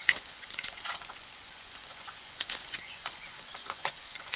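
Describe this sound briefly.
Scattered small clicks and knocks of a circuit board and a black plastic enclosure being handled and set down on a workbench, at irregular intervals.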